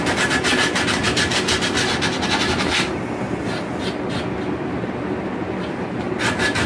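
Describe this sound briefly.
Sandpaper disc rubbed by hand over the wood of an easel joint in quick back-and-forth strokes, with two short pauses.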